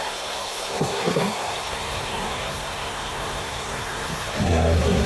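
Bathroom sink faucet running steadily into the basin, a continuous hiss of water filling the sink to test the new pop-up drain and overflow for leaks. A man's voice breaks in briefly near the end.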